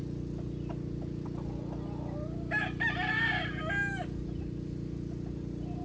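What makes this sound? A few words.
rooster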